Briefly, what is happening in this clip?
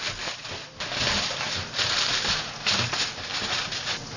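Kitchen prep and cooking sounds.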